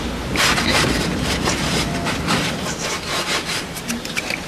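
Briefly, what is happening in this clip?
Aerosol can of carburetor cleaner spraying onto an oily oil pan to wash off spilled engine oil.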